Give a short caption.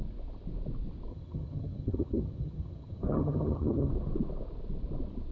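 Low, muffled rumble of wind and boat noise on an action camera's microphone, with nothing sharp standing out.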